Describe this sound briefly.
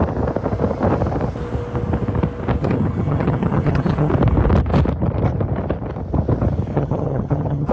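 Wind buffeting the microphone of a rider on a moving Honda SH125 scooter, over road and traffic noise.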